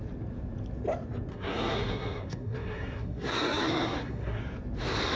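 A man blowing up a rubber balloon by mouth: three long puffs of breath into it, with short pauses between, after a brief sharp sound just before the first puff.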